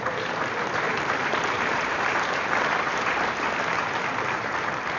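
Audience applauding steadily, the clapping starting to thin out near the end.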